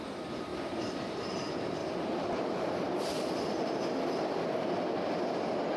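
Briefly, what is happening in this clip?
A Broad Street Line train of 1980s Kawasaki BI-V subway cars pulls out and runs past.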